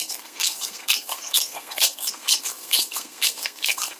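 Close-miked chewing of a mouthful of pizza: moist crunching and mouth clicks at about two chews a second.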